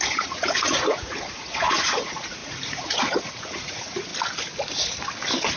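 Water lapping and splashing lightly against a floating raft's edge and a submerged keep net, in irregular small splashes; the clearest comes about one and a half seconds in.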